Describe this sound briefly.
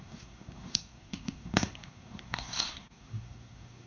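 Plastic Lego bricks clicking and scraping as they are handled, pressed together and set down on a wooden tabletop: scattered small clicks.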